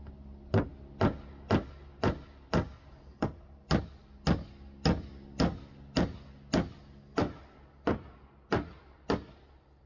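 Hammer nailing a rough-sawn slab offcut board: about sixteen steady blows, roughly two a second, stopping about a second before the end.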